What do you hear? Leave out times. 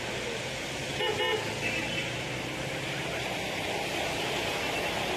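Car horns in a traffic jam.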